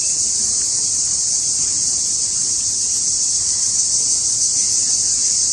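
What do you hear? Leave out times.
Steady, unbroken high-pitched chorus of insects droning in the summer garden.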